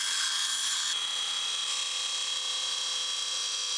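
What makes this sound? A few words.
file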